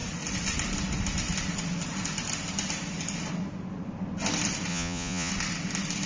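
Electric arc welding on the steel door of a dump truck: the arc gives a dense, steady crackle, which stops for about a second a little past halfway and then starts again. A low steady hum runs underneath.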